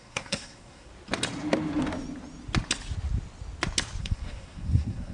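Scattered sharp knocks and clicks on timber as work goes on around a large log being set on the foundation, with heavy low thudding toward the end.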